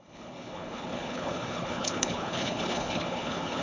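Steady background room noise with a faint hum, fading in from silence over the first second, with two sharp clicks about two seconds in.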